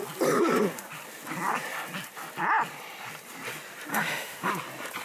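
Hog-hunting dogs barking in short, separate barks about five times, the sharpest and loudest a little before halfway.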